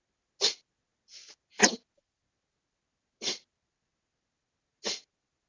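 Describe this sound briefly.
Forceful exhalations through the nose in bhastrika (bellows breath), heard over a video call: about nine short, sharp bursts of rushing air at irregular intervals, with silence between.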